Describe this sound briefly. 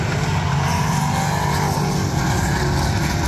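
Engines of several figure-eight stock race cars running at speed around the track, a loud continuous drone of overlapping engine notes.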